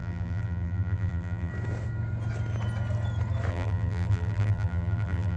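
Railway grade-crossing warning bell ringing steadily as the crossing gates lower, over a steady low rumble.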